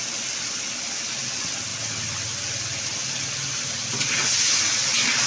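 Whole pointed gourds frying in oil in a large iron wok, a steady sizzle that grows louder about four seconds in, when the metal spatula is moved and clicks against the pan a couple of times.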